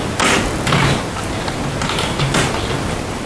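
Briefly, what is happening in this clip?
A few short knocks and scrapes.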